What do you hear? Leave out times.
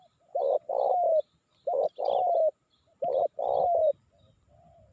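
Spotted dove cooing.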